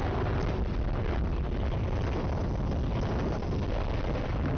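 Helicopter rotor noise and downwash buffeting a helmet-mounted microphone: a steady, heavy low rumble of wind and engine.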